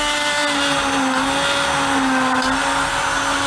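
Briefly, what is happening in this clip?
Hand-held immersion blender running in a stainless pot, puréeing thick potato soup.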